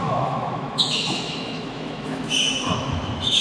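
Basketball game in an echoing gym: sneakers squeaking on the court in three short high squeaks, a ball thudding on the floor, and voices in the background.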